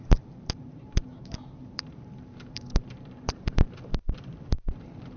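A series of sharp, irregular clicks and knocks, about two or three a second, over a faint steady hum.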